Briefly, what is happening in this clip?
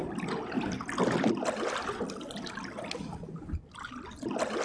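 Water splashing and sloshing around a hand and a redfish held in the water over a boat's side while it is being released, in several bursts.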